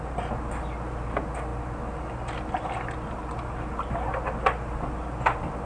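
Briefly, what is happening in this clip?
Containers and bottles being moved about in an open refrigerator.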